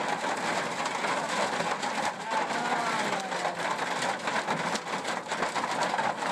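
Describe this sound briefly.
Heavy hail pelting down: a dense, continuous clatter of countless hailstones striking, heard from inside a car.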